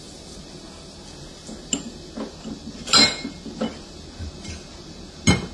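A few separate light clinks and knocks of plates and a metal baking sheet being handled on a counter, the sharpest a little over two and a half seconds in and again past halfway.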